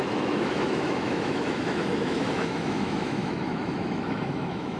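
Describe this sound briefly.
Freight train of flat wagons and container wagons rolling along the track.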